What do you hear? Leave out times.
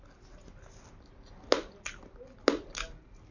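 A person chewing a mouthful of rice and egg-and-paneer curry close to the microphone, with sharp wet mouth and lip smacks.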